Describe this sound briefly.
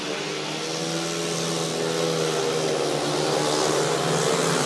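Speedway motorcycles' 500cc single-cylinder engines running at speed, growing steadily louder as they come nearer.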